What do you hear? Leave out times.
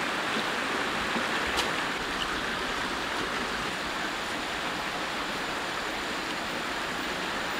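Steady rushing of a rocky stream's flowing water.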